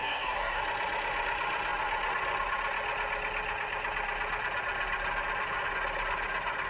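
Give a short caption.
Rockler Mini Excelsior wood lathe running steadily while a carbide turning tool cuts into a spinning Canary wood bowl blank.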